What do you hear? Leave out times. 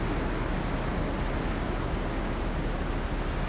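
Steady rush of sea water and wind heard from the deck of a moving ferry, with a low steady hum underneath.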